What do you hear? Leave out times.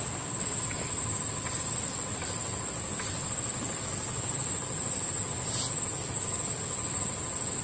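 Steady high-pitched drone of insects, crickets or similar.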